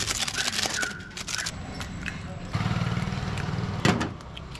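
Hands scraping and mixing dry spice powder around a large aluminium bucket. A vehicle engine hums nearby for about a second past the middle, and there is a sharp knock just after four seconds in.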